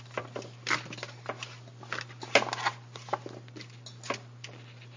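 Sweet potato chunks tipped from a stainless steel bowl onto a foil-lined roasting pan: irregular soft knocks and crinkles as the pieces land on the foil and knock against the bowl, over a steady low hum.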